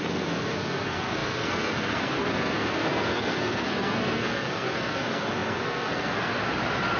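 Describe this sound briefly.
Street traffic noise, steady.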